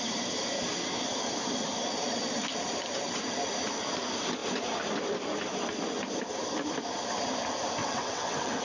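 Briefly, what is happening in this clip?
Miniature live-steam locomotive pulling away and running along the track, its wheels clicking over the rail joints with a steady rolling rumble and a few sharp knocks.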